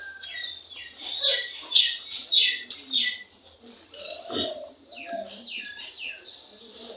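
Birds chirping, a rapid series of short calls that each fall in pitch, repeated many times. A soft knock about four seconds in.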